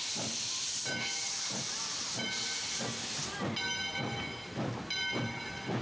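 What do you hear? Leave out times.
Valley Railroad No. 40, a 2-8-2 steam locomotive, starting away: steam hisses from its open cylinder cocks, draining condensate as it gets under way.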